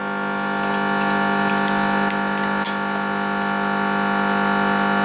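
A steady hum, slowly getting louder, with a few light metallic clicks as a compression tester's hose fitting is screwed into a spark plug hole of a Chery SQR484F engine.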